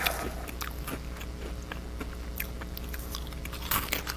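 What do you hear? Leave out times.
A person biting and chewing crunchy fish-shaped cheese crackers close to the microphone: a steady run of sharp crunches, irregular in timing, over a faint steady low hum.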